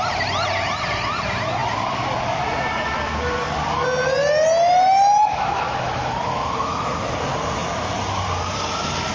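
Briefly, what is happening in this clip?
Several emergency sirens from a police-escorted convoy passing by, overlapping. A stepped two-tone hi-lo siren comes first.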